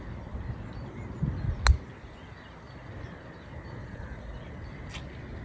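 A 3-wood, used as a putter, strikes a golf ball on the green: one sharp click about two seconds in.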